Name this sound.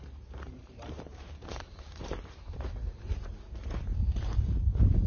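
footsteps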